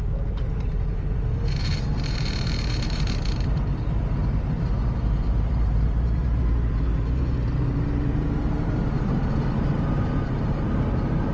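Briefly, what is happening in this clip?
International ProStar semi-truck's diesel engine running steadily as the truck drives.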